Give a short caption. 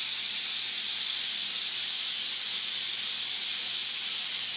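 Steady background hiss with a faint, constant high-pitched whine and no distinct events.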